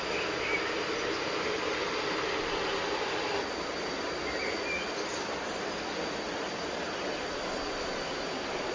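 Steady rushing outdoor noise with a thin high steady tone over it, and a few short, faint high chirps near the start, in the middle and near the end.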